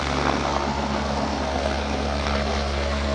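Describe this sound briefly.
Medical helicopter's rotor and turbine engine running loud and steady as it lifts off the helipad and flies away.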